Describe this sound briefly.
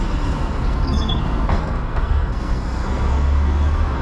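Road traffic on a city street: vehicle engines running and tyres hissing past in a continuous wash.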